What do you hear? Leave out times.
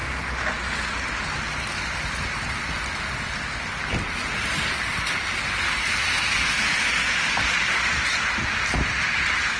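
Wind buffeting the phone's microphone with an uneven rumble, over a steady hiss of rain falling on wet asphalt.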